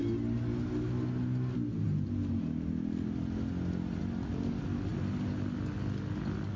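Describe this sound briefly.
Motor vehicle engine running close by, loud and steady.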